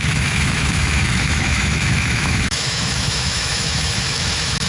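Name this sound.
frying meat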